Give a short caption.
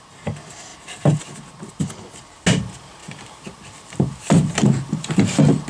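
Wooden boards being handled on a wooden workbench: many irregular sharp knocks and clacks of wood on wood as the boards are set down, turned over and flipped, with some sliding and rubbing between them.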